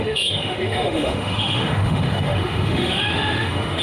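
Busy street ambience: vehicle engines running close by under a steady low rumble, with people's voices around. A short sharp knock about half a second in.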